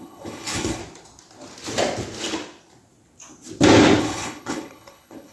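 Motorcycle air-intake parts being handled and fitted by hand: two short scrapes, then a single sharp knock about three and a half seconds in.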